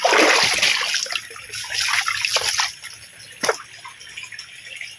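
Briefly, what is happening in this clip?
Water splashing and trickling in a shallow rocky creek.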